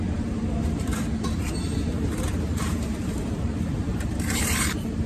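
A steel trowel scraping mortar against brick in several short strokes, the longest about four and a half seconds in, over a steady low machine hum.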